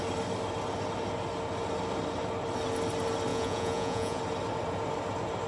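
Metal lathe running steadily while a parting tool cuts into a spinning metal tube, lubricated with plenty of cutting oil: a constant machine tone over the even noise of the cut.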